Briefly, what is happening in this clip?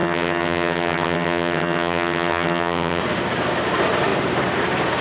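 Electric grinding and mixing machine running continuously as it works chicken dough for sempol, a steady motor hum with a churning, grinding sound.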